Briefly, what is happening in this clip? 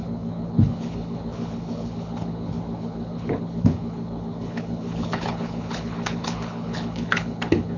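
Cloth being handled and laid out on a worktable: scattered soft knocks and rustles.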